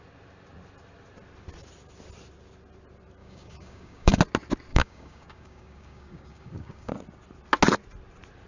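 A faint scraping rustle, then a quick cluster of sharp knocks about four seconds in and two more knocks near the end, from hard objects bumping together.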